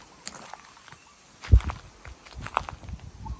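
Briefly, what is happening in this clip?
Footsteps crunching irregularly on loose gravel.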